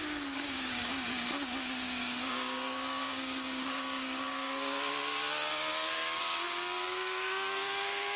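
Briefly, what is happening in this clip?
Formula 1000 race car's 1000cc motorcycle engine at racing revs, heard onboard.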